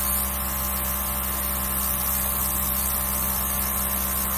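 Small airbrush compressor running with a steady electric hum, over a steady high hiss of air from the airbrush spraying food colour.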